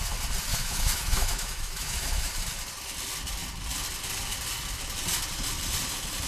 trolley rattles outside Value House
England, United Kingdom, European Union